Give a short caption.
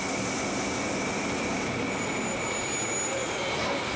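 Car wash machinery running: a steady mechanical whir with a constant high whine, and a high hiss that switches on and off a few times.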